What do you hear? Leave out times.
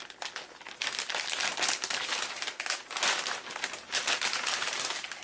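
Motherboard's anti-static plastic bag crinkling and crackling in irregular bursts as it is handled and opened.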